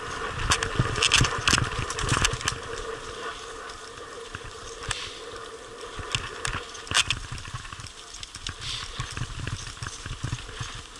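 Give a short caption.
Mountain bike rolling downhill on a rough dirt and gravel track, heard from a helmet-mounted action camera: tyres crunching over stones, with irregular rattles and knocks from the bike.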